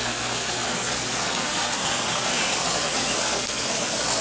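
Hot tub jets churning the water: a steady, even rushing and bubbling, with a low steady hum beneath.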